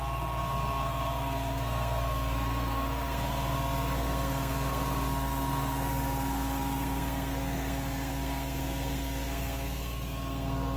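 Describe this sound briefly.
Van-mounted Phoenix carpet-cleaning truckmount running: a steady engine and vacuum-blower drone with constant whining tones on top.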